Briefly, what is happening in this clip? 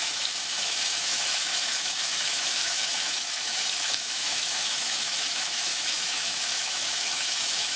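Breaded pork cutlet (tonkatsu) deep-frying in a pot of hot oil: a steady sizzle of bubbling oil.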